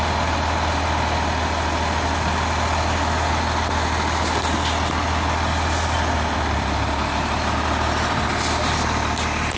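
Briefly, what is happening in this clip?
Large truck's engine idling steadily with a low hum and a few faint clicks.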